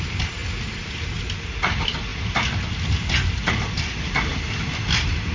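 Empty rake of passenger coaches rolling past at close range: a steady low rumble of wheels on rail, with a sharp clack every second or so as the wheels cross rail joints.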